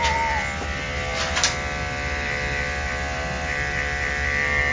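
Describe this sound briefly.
Electric dog clippers with a 40 blade running steadily, trimming the hair between a dog's paw pads. A few sharp clicks.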